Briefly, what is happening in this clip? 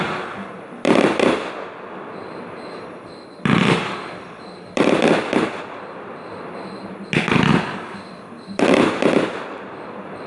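Jorge Fireworks Brocade Mine 49-shot barrage cake firing.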